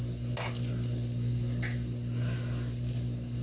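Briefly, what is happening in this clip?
A spoon spreading mashed potatoes in a glass baking dish: soft squishing, with a few light clicks as the spoon knocks the glass. Under it runs a steady low hum.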